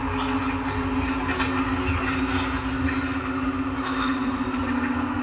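A steady droning hum over a low rumble, with a held tone that dips slightly in pitch about four and a half seconds in.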